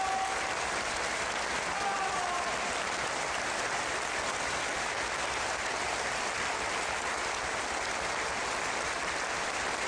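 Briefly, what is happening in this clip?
Concert-hall audience applauding steadily after an orchestral and vocal performance.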